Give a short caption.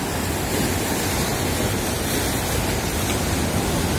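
Rough sea churning and foaming.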